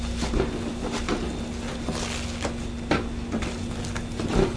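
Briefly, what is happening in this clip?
Plastic-wrapped bamboo sushi mat being squeezed and rolled by hand around a maki roll to compress it: irregular soft rustles and light clicks, over a steady low hum.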